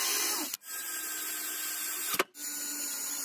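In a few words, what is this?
drill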